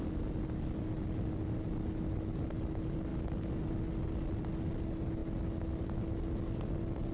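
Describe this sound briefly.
Motorcycle cruising at highway speed: heavy wind rushing over the microphone over the engine's steady drone and tyre noise.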